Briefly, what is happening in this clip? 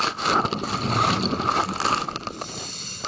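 Scuba diver breathing through a regulator underwater.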